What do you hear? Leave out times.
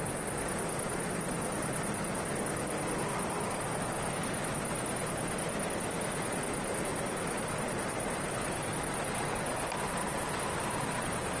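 Steady outdoor night ambience: a constant high-pitched chirring of crickets over a low even hiss, with a few faint clicks.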